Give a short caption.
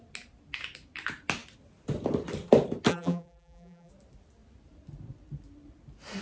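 A pump spray bottle of makeup spray spritzed in a quick run of about ten short hissing puffs.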